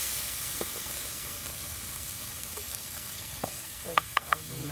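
Whole softshell turtle braising in a wok, the liquid bubbling and sizzling steadily, with a few sharp pops about four seconds in.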